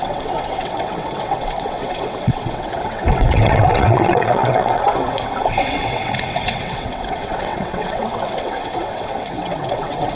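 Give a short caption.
Scuba diver breathing through a regulator underwater.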